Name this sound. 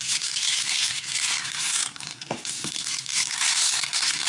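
plastic packaging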